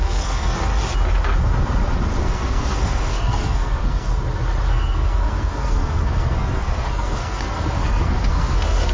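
Steady rumble of wind buffeting an action camera's microphone over the sportfishing boat's running engine and water splashing at the stern.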